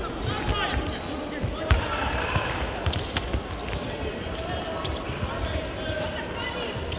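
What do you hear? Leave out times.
Indoor futsal match in a sports hall: the ball being kicked and bouncing on the hard hall floor in scattered knocks, with players' and spectators' shouts echoing in the hall.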